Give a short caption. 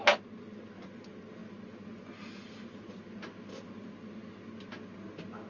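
Steady low hum inside a tower crane's cab.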